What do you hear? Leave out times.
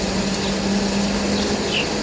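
Light rain falling steadily.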